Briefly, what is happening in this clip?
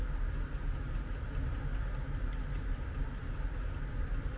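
Steady low background hum and rumble.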